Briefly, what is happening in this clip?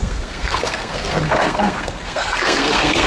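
Shallow river water splashing and sloshing irregularly.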